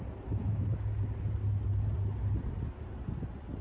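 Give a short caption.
Wind buffeting the microphone.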